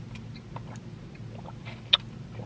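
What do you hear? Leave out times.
Drink sipped through a straw from a cup, with small mouth clicks and swallows over a steady low hum.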